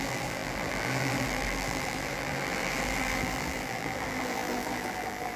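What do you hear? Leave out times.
LNER Azuma (Hitachi Class 800) passing slowly on diesel power, its underfloor engines droning steadily over the run of its wheels on the rails.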